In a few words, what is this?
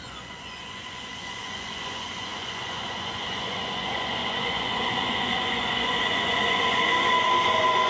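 train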